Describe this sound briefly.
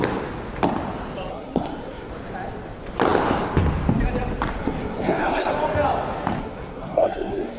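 Padel ball struck back and forth with padel rackets in a rally, a string of sharp pops at irregular intervals, some louder than others.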